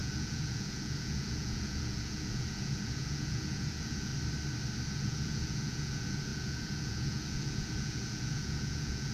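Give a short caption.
Cooling fans of GPU cryptocurrency-mining rigs running: a steady whir with a few faint constant tones and no change in speed.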